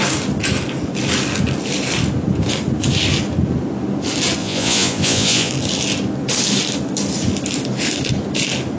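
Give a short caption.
Small hard LEGO pieces clicking and clattering as a hand sorts through loose bricks. The clicks come in irregular clusters.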